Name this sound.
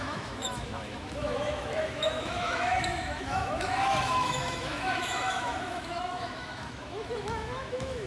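basketball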